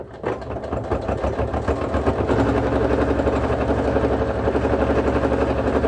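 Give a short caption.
Computerized sewing machine top-stitching through layers of denim.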